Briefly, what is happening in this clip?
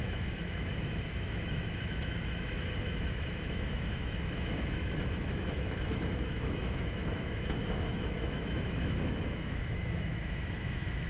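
Motorcycle engine running as the bike rides along: a steady rumble with a whine that dips in pitch.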